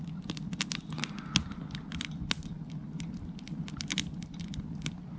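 Small wood campfire crackling, with irregular sharp pops and snaps, several close together at times.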